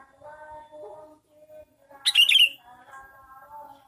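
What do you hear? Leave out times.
Male sooty-headed bulbul (kutilang) calling.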